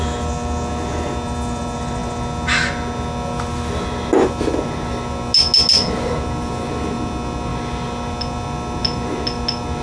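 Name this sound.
metal parts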